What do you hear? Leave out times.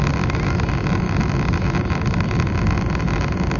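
Steady cabin noise of a Boeing 777-300 in flight: a loud, even, low rush of engine and airflow noise heard from a window seat beside the wing, unchanging throughout.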